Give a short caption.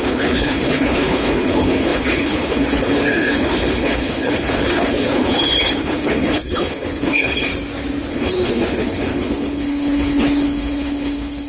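Freight train of hopper wagons rolling past at close range: a steady rumble of wheels on rail.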